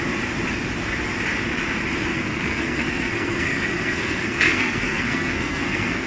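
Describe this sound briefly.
Steady mechanical hum of running machinery.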